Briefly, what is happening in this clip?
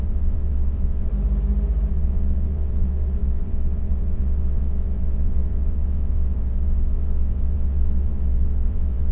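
Opel Tigra's engine idling steadily, a low even hum heard from inside the car's cabin.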